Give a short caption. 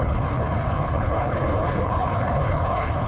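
Military jet engine noise: a steady rush with a high whine over it.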